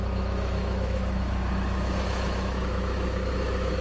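Gehl telehandler's diesel engine idling steadily with a low, even hum.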